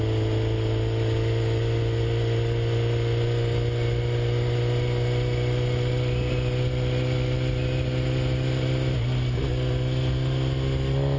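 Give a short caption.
2007 Suzuki GSX-R 1100 cc inline-four sportbike engine ticking over.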